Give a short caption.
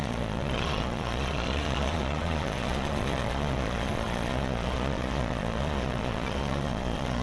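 Massey Ferguson 86 combine harvester running steadily, its engine and threshing machinery heard from the open driver's seat.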